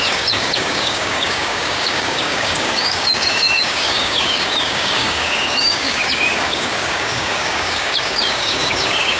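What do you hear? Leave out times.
Steady hiss of falling rain.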